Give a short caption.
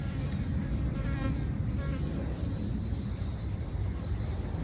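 Insects chirring steadily in a high, finely pulsing drone, over a low background rumble.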